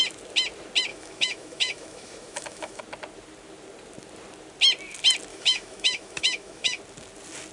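Male Gunnison's prairie dog giving its mating call: two bouts of about six sharp, high-pitched barks each, roughly two and a half a second, with a pause of about three seconds between. The mating call sounds identical to the species' alarm call.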